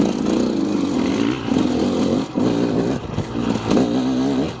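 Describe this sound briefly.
KTM enduro dirt bike engine revving up and down as it is ridden over a rough forest trail, with knocks and clatter from the bike over rocks and roots.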